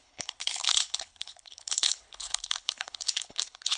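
Foil Pokémon TCG booster pack wrapper crinkling and tearing as it is pulled open by hand, in an irregular string of sharp crackles.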